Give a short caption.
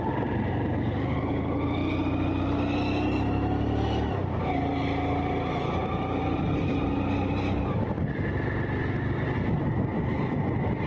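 Motorcycle engine running under way.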